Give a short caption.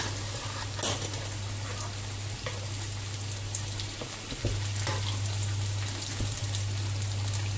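Diced potatoes frying in butter in a pan, sizzling steadily, with scattered sharp clicks and a few louder knocks of a utensil, over a steady low hum.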